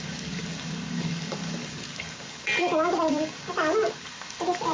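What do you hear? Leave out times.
Peyek crackers sizzling and crackling as they deep-fry in hot oil in an aluminium wok, stirred with a metal spatula.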